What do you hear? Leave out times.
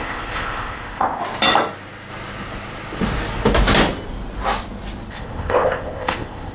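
Kitchenware being handled: scattered knocks and clinks of bowls and dishes as cooked chicken pieces are taken from a bowl and put into a ceramic serving dish, some clinks ringing briefly.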